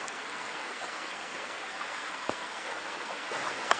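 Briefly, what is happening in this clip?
Small forest stream flowing over rocks, a steady rush of running water.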